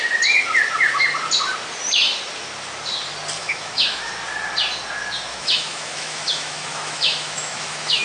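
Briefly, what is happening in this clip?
Repeated short scraping and rubbing strokes on wet mud and clay: a hand smoothing mortar and a thin stick scratching fur lines into a clay sculpture. Small birds chirp now and then behind it.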